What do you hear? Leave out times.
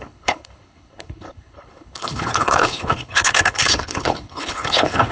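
Packing tape being peeled off a laser printer's scanner and glass.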